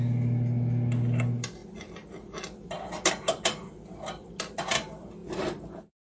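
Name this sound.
air fryer oven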